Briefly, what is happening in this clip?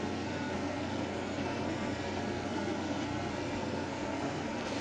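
Bionaire evaporative humidifier's fan running with a steady rush of air and a low hum.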